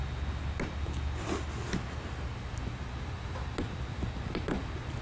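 Power clips being fastened to the terminal posts of a PAR-36 LED spotlight: about six small sharp clicks, the loudest about a second in and two close together near the end, over a faint steady low hum.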